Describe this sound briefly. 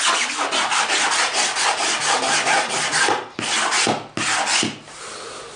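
Single-edge razor blade scraping excess cured resin off a fiberglassed RC airplane wing, in fast back-and-forth rasping strokes.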